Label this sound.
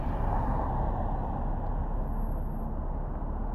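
car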